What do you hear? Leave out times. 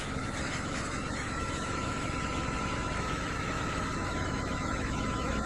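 A fire engine's motor running steadily to drive its pump, under a loud rushing hiss from the hose jet, with a faint whine that slowly rises in pitch.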